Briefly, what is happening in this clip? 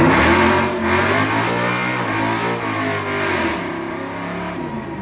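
Pickup truck's engine revving hard during a burnout.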